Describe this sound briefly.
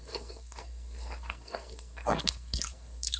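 Close-miked eating of black-bean-sauce noodles (jajangmyeon): continuous wet chewing and mouth clicks.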